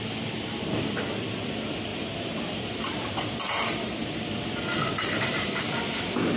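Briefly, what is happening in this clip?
Steady factory-floor hum with a few sharp metal clicks and knocks as a metal connector bracket is handled and fitted against a curtain-wall frame profile.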